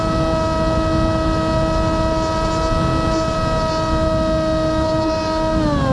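FPV flying wing's electric motor and propeller whining at a steady high pitch with wind rush, heard from the onboard camera. Near the end the pitch drops as the throttle comes off.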